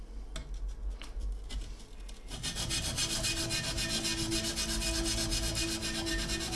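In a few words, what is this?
whetstone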